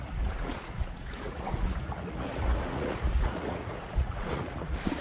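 Wind buffeting the microphone in gusts, with water sloshing around legs wading in shallow water.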